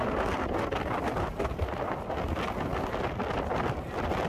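Wind blowing across the microphone: a steady rumbling buffet with a noisy hiss over it.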